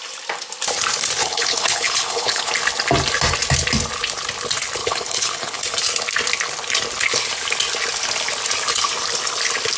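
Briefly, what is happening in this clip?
Eggs frying in hot oil in a nonstick pan.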